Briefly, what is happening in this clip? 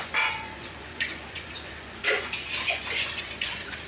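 Eggs being cracked on the rim of a stainless steel mixing bowl.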